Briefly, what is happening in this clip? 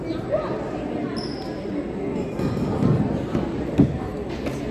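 Voices chattering in a large, echoing gym, with a ball bouncing sharply on the hardwood floor now and then.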